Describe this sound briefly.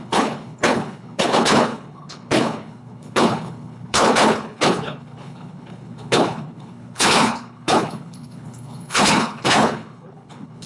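Gunfire in an echoing indoor range.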